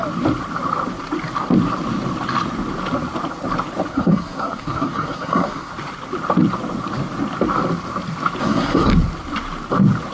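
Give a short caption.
Water rushing and slapping against an outrigger canoe's hull and float as the crew paddles through choppy water.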